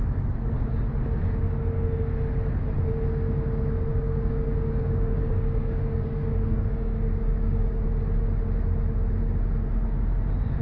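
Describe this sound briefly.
Inside a MAZ-103 city bus under way: steady engine and drivetrain running with tyre and road noise, and a whine that slowly rises in pitch as the bus gathers speed.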